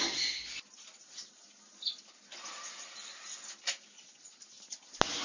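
Hand trigger spray bottle squirting in short hisses as it mists pet galahs for a feather-care bath. There is a brief high squeak about two seconds in and a sharp click near the end.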